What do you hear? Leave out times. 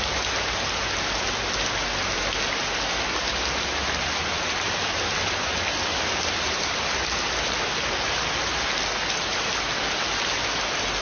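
Steady background hiss, brightest in the high end, with a faint low hum underneath.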